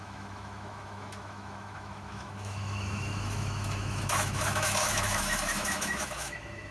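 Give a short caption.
An old front-loading washing machine running.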